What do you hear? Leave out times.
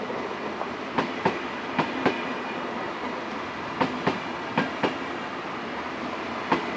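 ICE high-speed train rolling slowly through the station. Its wheels click in quick pairs and groups over rail joints and points, over a steady rumble of the passing carriages.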